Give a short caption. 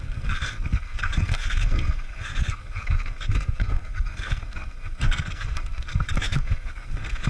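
Mountain bike riding fast down a dirt forest trail: wind rumbling on the camera microphone, tyres on the dirt, and frequent rattles and knocks from the bike over bumps.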